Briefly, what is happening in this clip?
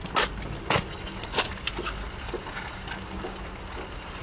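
Bicycle chain clacking as it jumps between the rear sprockets while the wheel spins and the Shimano Tourney rear derailleur is pushed across by hand.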